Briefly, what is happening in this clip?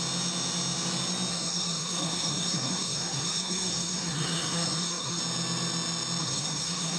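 Y6 multirotor's six brushless motors and propellers running steadily in flight, heard up close from a camera hard-mounted on the frame, with the pitch wavering a little as the throttle changes.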